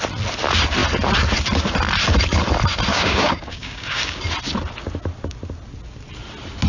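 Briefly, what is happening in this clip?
Handling noise from a catch-can cup and shop rags: scattered clicks and knocks.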